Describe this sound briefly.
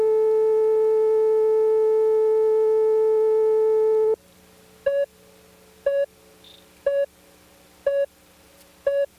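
Videotape line-up tone.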